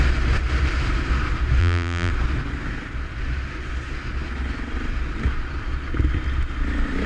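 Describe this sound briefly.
KTM enduro dirt bike engine running under throttle with wind rushing on the helmet camera.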